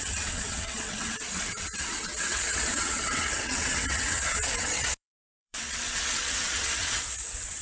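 Battery-powered Plarail toy trains running on plastic track: a steady motor whir with scattered clicks of the wheels over the track joints. The sound cuts out completely for about half a second just after the middle.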